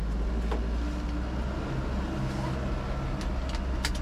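Fuso Canter light truck's diesel engine running at low speed, heard from inside the cab as a steady low rumble with road noise. Two short sharp clicks come through, one under a second in and one about four seconds in.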